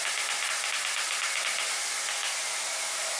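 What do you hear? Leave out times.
TV-box remote control buttons pressed rapidly.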